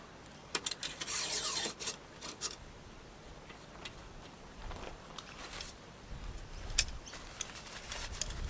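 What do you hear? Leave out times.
Irregular metallic clinks, rattles and rustles of things being handled, in scattered clusters.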